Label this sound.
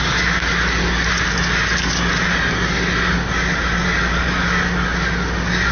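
tweezers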